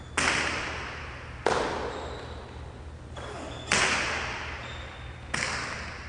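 A jai alai pelota in play, flung from cestas and striking the hard court walls: five sharp cracks one to two seconds apart, each echoing and dying away in the large hall.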